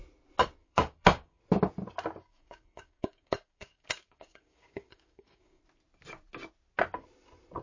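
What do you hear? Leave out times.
Chisel driven into a hardwood plank by a small lignum vitae mallet, chopping out a mortise: a string of irregular sharp knocks, a dozen or more, with short scraping bursts as the chisel cuts and pares out the waste.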